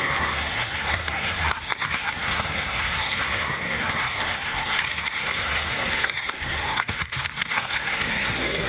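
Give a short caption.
Steady rushing and gurgling of water streaming past an underwater camera mounted on a moving yacht's bow.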